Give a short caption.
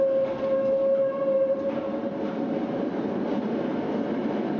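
Tatra T6A5 tram running on rails through a tunnel.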